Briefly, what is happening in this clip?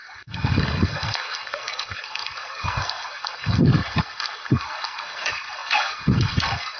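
Shallow stream running over rocks, with splashing and sloshing as a plucked chicken is rinsed and handled in the water. A few dull low bumps come and go throughout.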